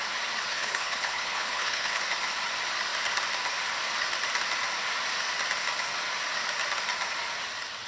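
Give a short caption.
HO scale model freight train, an Algoma Central SD40-2 model locomotive pulling a string of grain hopper cars, rolling past on model track.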